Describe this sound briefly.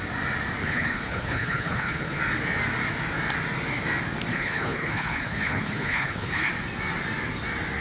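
Several crows cawing over and over in a dense, overlapping chorus.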